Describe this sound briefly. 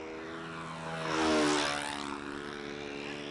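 OS-91 four-stroke model engine with a 14-inch propeller, pulling a double-size Ringmaster control-line model around steady laps.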